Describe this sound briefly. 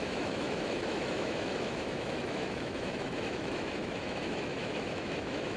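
Steady rush of wind and road noise on a bike-mounted camera's microphone as a road bike rides along at speed.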